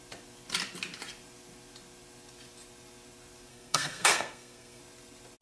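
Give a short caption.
Small screwdrivers prying the plastic rear cover off a GM DR44G alternator.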